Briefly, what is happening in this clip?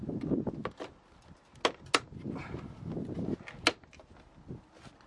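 Sharp plastic clicks and snaps, about five of them, as a plastic fog-light trim bezel is worked and pried loose from a car's front bumper, with rustling handling noise in between.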